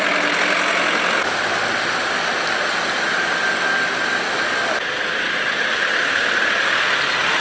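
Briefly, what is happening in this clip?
A truck engine idling with a steady hum, amid outdoor yard noise and faint voices.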